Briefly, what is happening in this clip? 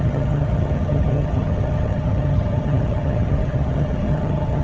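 Bombardier Traxx BR 186 electric locomotive running light, heard from its cab.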